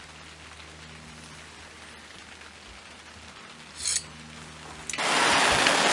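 A handheld propane torch starts with a sudden loud, steady hiss near the end, after a brief sharp noise a little past halfway and faint background hiss before it.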